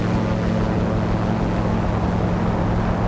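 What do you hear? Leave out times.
Gyrocopter's engine and pusher propeller running steadily at a constant pitch as it rolls along the runway, with a rush of wind noise over it.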